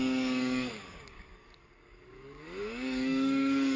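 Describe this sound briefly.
Snowmobile engines revving up and down with the throttle, the pitch climbing and falling again in several bursts.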